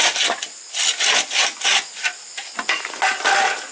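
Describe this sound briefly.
Bamboo being worked with hand tools.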